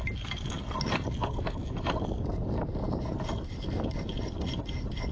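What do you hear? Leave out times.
Steel circle hook drawn again and again along a sharpening stone toward its point: a run of short scrapes over a steady low rumble.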